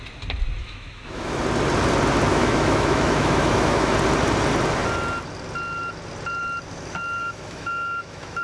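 Heavy logging machinery running, with a loud rushing, crashing noise for a few seconds from about one and a half seconds in. After that a backup alarm beeps steadily, about three beeps every two seconds, over the engine.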